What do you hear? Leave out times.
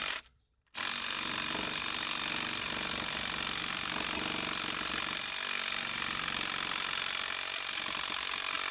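Cordless impact gun hammering exhaust manifold nuts down onto their studs.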